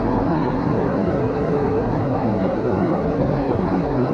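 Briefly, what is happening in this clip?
Steady rush of flowing river water, an even noise that holds level with no breaks, with a faint low hum under it in the latter part.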